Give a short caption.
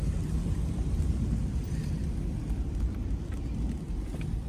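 Car driving, heard from inside the cabin: a steady low rumble of engine and road.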